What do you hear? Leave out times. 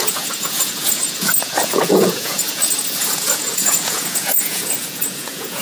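Two dogs, a yellow Labrador and a black Lab mix, playing.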